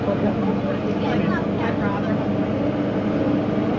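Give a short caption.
Open-air safari tram running at a steady pace, giving a constant motor hum with a few steady tones under it.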